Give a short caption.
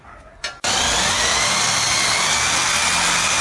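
A few sharp metallic clacks as brass door-lock handle plates are handled.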